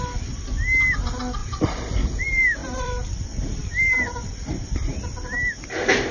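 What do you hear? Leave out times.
A turkey poult separated from its hen, peeping.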